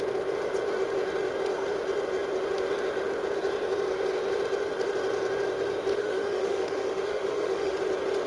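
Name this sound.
model train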